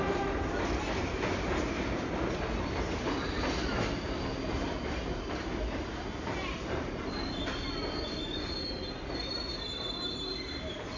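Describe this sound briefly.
New York City subway R62A train on the 1 line pulling into the station, with a steady rumble of wheels on rail.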